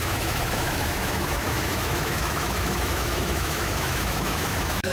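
Small garden waterfall splashing steadily into a koi pond, a constant rushing and pattering of water.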